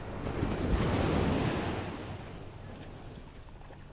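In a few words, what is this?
ocean waves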